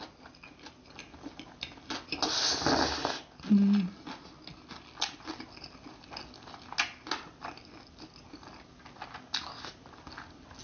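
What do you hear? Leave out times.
Close-up eating sounds.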